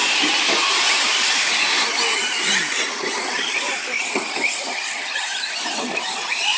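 A pack of radio-controlled 4WD short course trucks racing together on dirt: a dense, steady mix of high motor and drivetrain whine with tyre noise on the loose surface.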